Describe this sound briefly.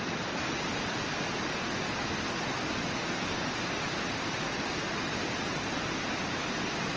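Brooks Falls rushing: the river pouring over the falls in a steady, even noise of water that does not change.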